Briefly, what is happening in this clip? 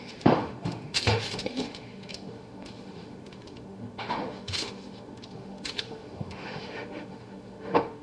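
A knife tapping and scraping on a foil-lined baking tray as ketchup glaze is spread over a meatloaf: scattered light clicks and knocks.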